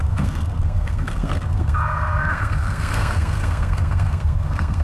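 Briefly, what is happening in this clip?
Aluminium foil over a campfire crinkling and rustling as it is handled, with scattered faint clicks.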